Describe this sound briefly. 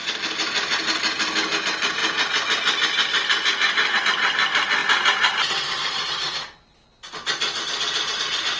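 Wood lathe running with a tool cutting the spinning wood.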